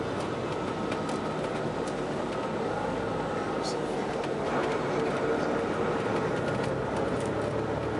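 Interior sound of a moving Prevost X345 coach: its Volvo D13 diesel engine and road noise make a steady drone, with light rattles from the cabin, swelling slightly about five seconds in.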